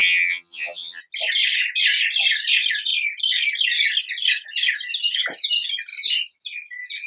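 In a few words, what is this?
birds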